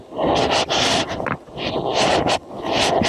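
Close, irregular rustling and scraping in several short bursts: clothing rubbing over a chest-mounted phone camera as the wearer moves about.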